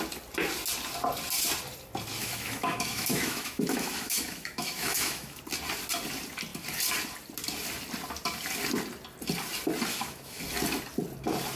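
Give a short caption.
A hand squishing and mixing wet marinated chicken in an aluminium pot, with watery squelching and irregular knocks and scrapes against the pot's metal side.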